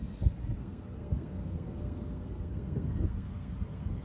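Embraer E175 jet airliner on approach, its two General Electric CF34 turbofans a distant steady rumble with a faint whine, mixed with gusts of wind buffeting the microphone.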